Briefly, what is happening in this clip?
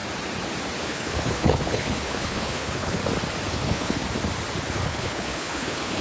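A tall waterfall's water rushing steadily as a dense, even noise, with brief low gusts surging through it now and then.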